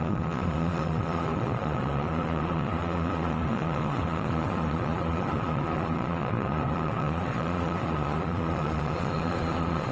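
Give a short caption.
An offshore tug's engines running steadily while holding a tow, under a continuous rush of wind and rough sea at the open stern deck.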